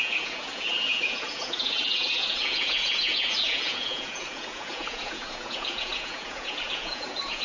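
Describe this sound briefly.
Birds chirping and singing in bursts over a steady rush of flowing water.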